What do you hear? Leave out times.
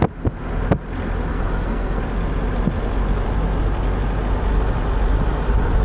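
Car driving, its steady low road and engine rumble heard from inside the cabin.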